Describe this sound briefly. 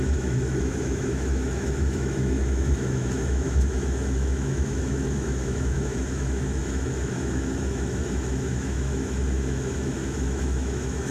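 Dash 8-Q400's Pratt & Whitney PW150A turboprop and propeller droning steadily as heard inside the cabin while the aircraft taxis.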